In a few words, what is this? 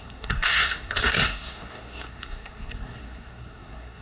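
tape runner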